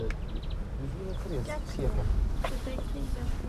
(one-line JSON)
{"date": "2011-03-20 14:50:00", "description": "Tipaza, Algeria, Roman ruins.\nLes ruines romaines de Tipasa.", "latitude": "36.59", "longitude": "2.44", "altitude": "18", "timezone": "Africa/Algiers"}